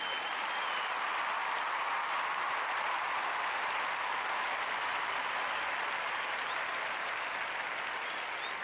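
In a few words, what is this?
audience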